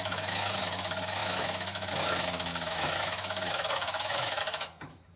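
Gas string trimmer running at full throttle, its line cutting grass with a dense rattly whine, cutting off suddenly about four and a half seconds in.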